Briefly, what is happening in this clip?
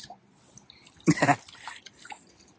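Light, scattered water drips and small splashes at the river surface close to the microphone.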